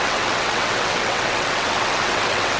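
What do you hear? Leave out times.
Steady rushing noise of a fast-flowing river.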